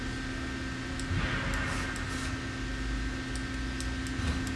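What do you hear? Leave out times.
Miyano LM-11 CNC lathe running.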